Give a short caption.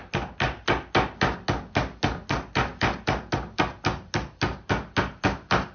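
Metal meat hammer pounding a chicken breast flat through cling film on a wooden chopping board.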